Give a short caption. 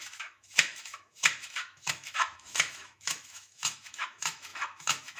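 Knife slicing spring onions on a cutting board.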